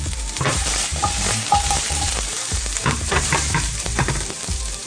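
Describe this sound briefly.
Olive-oil-coated asparagus pieces sizzling as they fry in a hot nonstick pan.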